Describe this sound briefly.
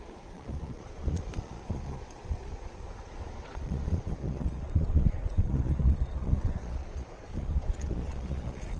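Wind buffeting the microphone in irregular gusts, over water splashing as a hooked snook thrashes at the surface.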